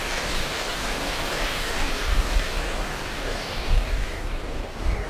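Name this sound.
weir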